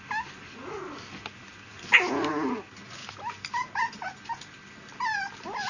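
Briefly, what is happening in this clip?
Three-week-old poodle puppies yipping, whimpering and squeaking with short growls as they play, many small calls overlapping.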